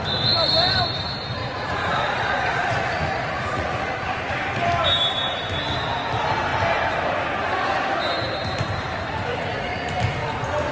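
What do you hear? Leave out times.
Volleyball gym ambience in a large echoing hall: overlapping voices and calls, repeated thuds of balls hitting the court floor, and several short high-pitched squeals scattered through.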